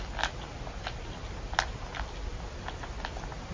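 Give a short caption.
A cat eating from a stainless steel bowl: irregular sharp clicks and crunches as it chews and its food knocks against the metal.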